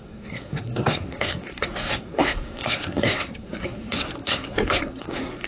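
A utensil stirring cooked penne into a creamy sauce in a stainless steel saucepan, with irregular clinks and knocks against the metal pan.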